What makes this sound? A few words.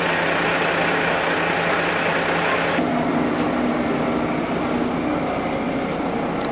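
train engine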